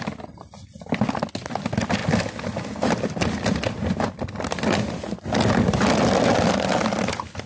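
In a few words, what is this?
plastic bag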